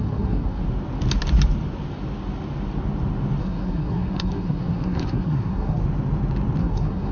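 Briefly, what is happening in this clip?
A car driving, heard from inside the cabin: a steady low engine and road rumble.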